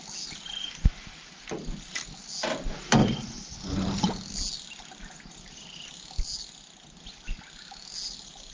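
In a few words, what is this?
animal chirping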